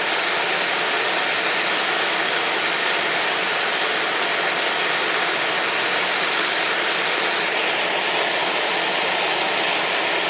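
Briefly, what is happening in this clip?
Propane gas torch burning with a steady hiss, its flame held on a steel joint to heat it for silver soldering.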